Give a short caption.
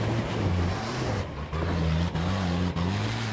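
4x4 pickup truck's engine working hard under load up a steep muddy slope, its revs rising and falling again and again as the throttle is worked.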